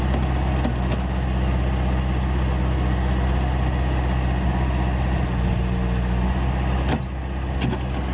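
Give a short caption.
Bobcat 753 skid steer's four-cylinder diesel engine running steadily.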